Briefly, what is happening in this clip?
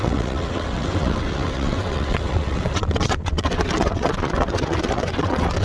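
Yamaha 50 outboard motor driving a small speedboat at speed, with heavy wind buffeting on the microphone.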